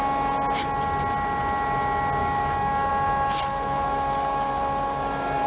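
A steady pitched hum with a ladder of evenly spaced overtones, and two brief hissing whooshes, one about a second in and one a little past the middle.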